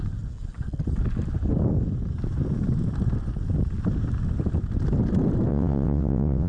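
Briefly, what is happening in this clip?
Mountain bike ridden fast down a rough dirt and rock trail, heard from a camera on the bike or rider. Tyres run over dirt and stones, the bike knocks and rattles over bumps, and wind rumbles on the microphone.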